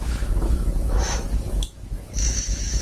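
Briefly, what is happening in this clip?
Someone vaping on an Innokin iTaste MVP 3 with a dripping atomizer, over a constant low rumble. Breathy exhales.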